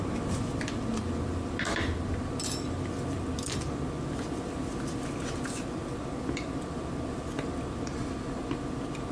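Scattered clicks and scrapes of a metal tool working the bent aluminium corner of an iPad 6 housing to push the dent back out, the loudest click about one and a half seconds in. A steady faint hum runs underneath.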